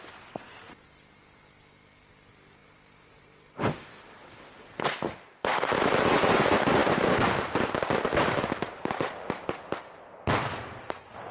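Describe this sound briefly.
Fireworks going off at ground level.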